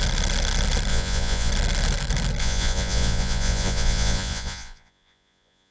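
Personal watercraft engine running close by, cutting in abruptly and shutting off after about five seconds.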